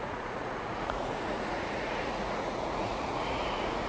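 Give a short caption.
Rain-swollen, muddy river rushing steadily over stones, in spate after days of continuous rain.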